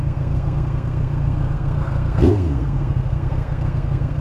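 Yamaha R1 motorcycle's inline-four engine idling steadily while stopped, with a brief louder sound about halfway through.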